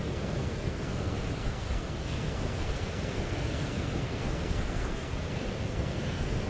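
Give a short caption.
Storm wind blowing across the microphone, a loud steady rush heaviest in the low end, over the noise of a rough, breaking sea.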